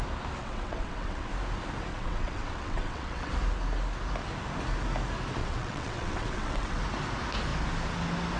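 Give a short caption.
Steady outdoor city ambience.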